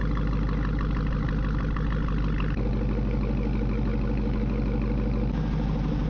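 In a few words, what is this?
car exhaust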